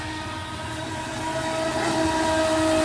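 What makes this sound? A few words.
RC boat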